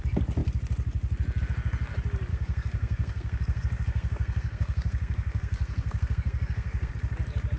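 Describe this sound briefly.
Cattle mooing.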